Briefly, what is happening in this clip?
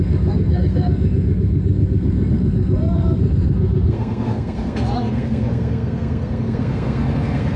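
Passenger train coach running on the tracks: a loud, steady rumble and rattle of wheels and carriage, with a few faint voices on top.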